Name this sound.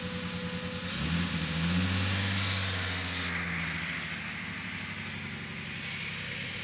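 car engine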